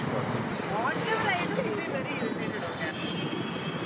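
Street ambience: indistinct background voices over a steady hum of traffic, with a couple of short clinks near the start.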